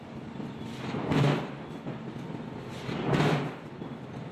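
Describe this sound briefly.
Heavy forging machinery working a red-hot steel block.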